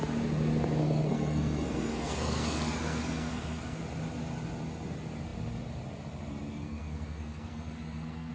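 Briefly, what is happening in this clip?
Class 170 Turbostar diesel multiple unit pulling away from the platform, its underfloor diesel engines running with a steady hum.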